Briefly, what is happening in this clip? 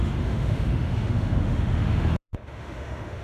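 Busy street-market background noise.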